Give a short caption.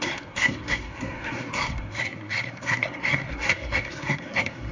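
Porcelain pestle grinding zinc oxide and sulfur powder in a porcelain mortar.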